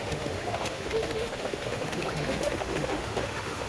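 Water splashing and slurping as a dense crowd of koi jostle at the pond surface for food, many small irregular splashes over a steady wash of moving water.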